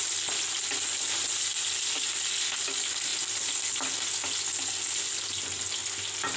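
Sliced onions frying in hot oil in a kadai: a steady sizzle, with the scrapes and taps of a wooden spatula stirring them.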